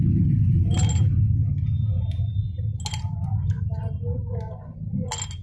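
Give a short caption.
Ice cubes dropped one at a time into empty glass tumblers: about five sharp clinks, each with a brief glassy ring, over a steady low rumble in the background.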